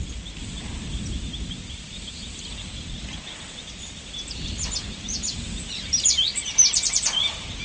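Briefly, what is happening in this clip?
Countryside ambience.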